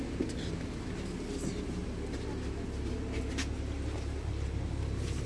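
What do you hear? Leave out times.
LiAZ-6213.65 articulated city bus under way, heard from the passenger cabin: a steady low rumble of engine and road noise, with a few brief rattles from the cabin fittings.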